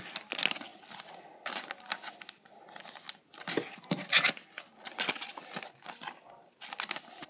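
Thin clear plastic trading-card sleeves crinkling and rustling in short, irregular bursts as trading cards are handled and slid into them.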